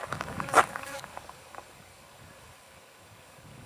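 A fly buzzing briefly past close by, with a few footsteps and one sharp click in the first second; then a quiet outdoor background.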